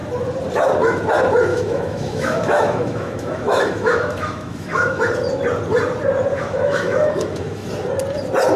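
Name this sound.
dog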